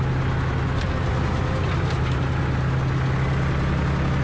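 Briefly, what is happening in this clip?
Farm tractor's diesel engine running steadily while its tipping trailer, heavily loaded with stumps and branches, is being emptied.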